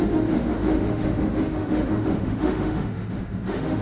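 Rasping and scraping of hand work on a ceiling panel overhead, as if sawing out the opening for a bathroom exhaust fan, with a steady low hum underneath. It eases off slightly about three seconds in.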